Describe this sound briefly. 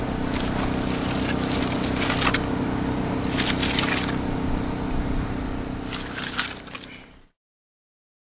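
Hand trowel scraping and spreading wet sand-clay plaster over a compressed earth brick wall in irregular strokes, over a steady hum.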